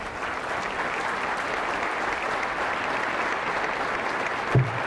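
Large audience applauding steadily, a dense even clapping that carries through without a break.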